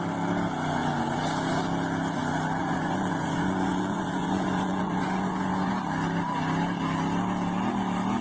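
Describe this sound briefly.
Lifted pickup trucks' engines held at high revs with a steady, slightly wavering note as the trucks strain against each other, tyres spinning in the grass.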